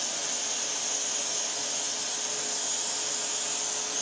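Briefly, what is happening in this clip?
High-pressure washer's machine humming steadily.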